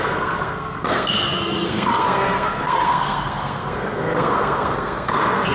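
Pickleball paddles hitting a plastic ball in a rally: sharp pops about once a second, each ringing briefly and echoing in a large hall.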